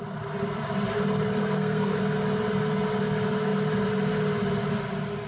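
Electric motor belt-driving a Schaublin 70 lathe headstock through a variable frequency drive: a click as it is switched on, then motor and spindle spin up over about a second and a half to a steady hum with a high whine. It quietens near the end as the speed is turned down.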